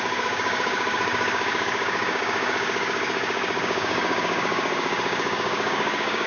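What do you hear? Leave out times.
Small single-cylinder stationary diesel engine running steadily at constant speed, belt-driving a brick-making machine.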